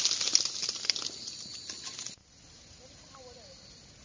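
Crackling rustle of leaves and twigs, with insects trilling steadily in the background. Both cut off suddenly a little past halfway, leaving only a faint hiss.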